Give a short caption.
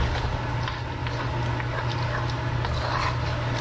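A wooden spoon stirring and breaking up ground meat in a watery sauce in a wok: wet stirring and scraping with small knocks against the pan.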